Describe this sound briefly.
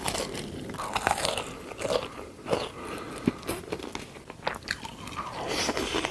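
A person eating crunchy food.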